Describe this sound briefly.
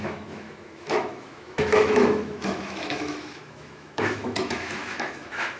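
Hacksaw blade sawing through orange PVC drain pipe by hand.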